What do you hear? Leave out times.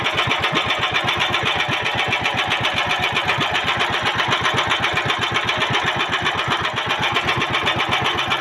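Small engine of an outrigger fishing boat running steadily, a fast, even chugging with no change in speed.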